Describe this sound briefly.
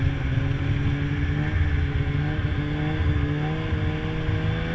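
Snowmobile engine running at a steady trail speed, its pitch drifting slightly up and down, over a constant low rumble and rushing noise.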